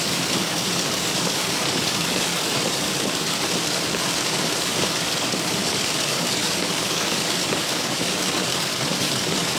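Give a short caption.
Torrential rain pelting a car's roof and windshield, heard from inside the moving car as a dense, steady hiss.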